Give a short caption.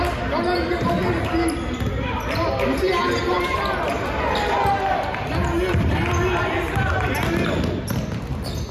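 Basketball game play in a gymnasium: voices calling out and talking over the ball being dribbled, with a few sharp thuds, all echoing in the hall.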